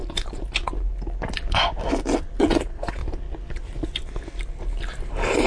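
Close-miked eating: a person biting into and chewing a soft piece of sauce-covered meat, with many small mouth clicks and a few louder bites.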